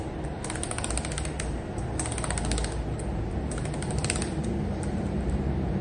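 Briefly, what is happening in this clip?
Keys of a Dell Latitude 3189 laptop keyboard being pressed in quick runs of light plastic clicks with short pauses between, each key tried in turn in a keyboard test.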